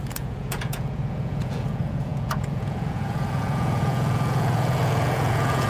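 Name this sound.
generator engine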